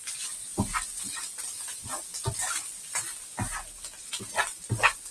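Egg fried rice sizzling in a large frying pan as it is stirred and tossed, with a steady frying hiss and irregular scrapes and knocks of the utensil against the pan.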